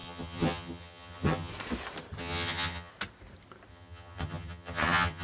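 Handling noise from a camera carried around a small boat cabin: irregular knocks, clicks and rustles, with a loud cluster about four and a half seconds in.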